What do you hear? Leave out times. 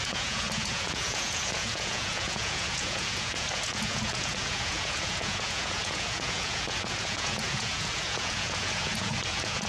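Steady rain falling on puddles and wet muddy ground, with many scattered sharp taps of single drops.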